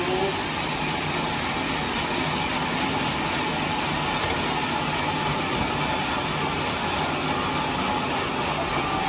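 Sawmill machinery running steadily, not cutting: a constant hum with a hiss over it.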